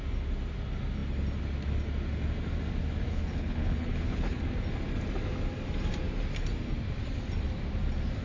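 Scania 124 470 truck's six-cylinder diesel heard from inside the cab, pulling steadily at about 1,400 rpm while driving, with a constant low hum and road and cab noise, and a few light rattles near the end.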